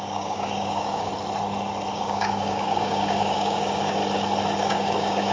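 Whirlpool FL 5065 front-loading washing machine filling for a rinse: water rushes in through the detergent drawer over a steady electrical hum, the rush growing gradually louder.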